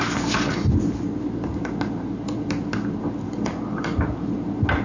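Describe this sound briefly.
Pages of an illustrated children's Bible being turned and handled: faint scattered paper rustles and small clicks, over a low steady hum.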